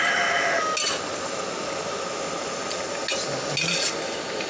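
Metal spatula scraping and clinking against a stainless steel pan as fried eel pieces are pushed off it into a wok, with a few sharp clinks: about a second in, then around three seconds and near four seconds.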